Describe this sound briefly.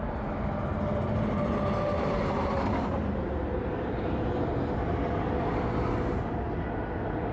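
Steady interstate highway traffic: a continuous rush of vehicles passing.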